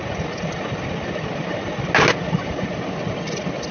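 A steady, machine-like hum, with one short, loud knock or clatter a little over two seconds in.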